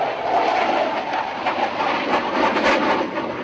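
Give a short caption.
Jet noise from a JF-17 Thunder fighter's single RD-93 turbofan during a low flying display.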